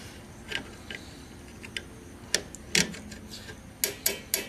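Rear drum brake star-wheel adjuster being turned with a flat-blade screwdriver: a string of sharp, irregular clicks as its teeth go round, with three in quick succession near the end. The shoes are being adjusted out toward the inside of the drum.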